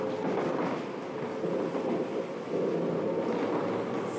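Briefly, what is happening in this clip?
Running noise heard inside a Fukuoka City Subway 1000N series train car as it travels between stations.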